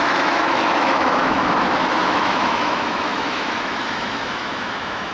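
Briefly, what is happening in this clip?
Street traffic noise: cars passing by.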